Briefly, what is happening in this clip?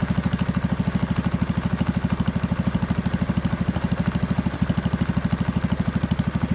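Kohler K301 single-cylinder engine on a Howard Gem rotovator, running steadily out of gear.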